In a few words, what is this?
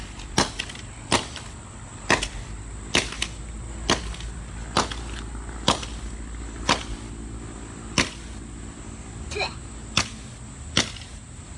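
hammer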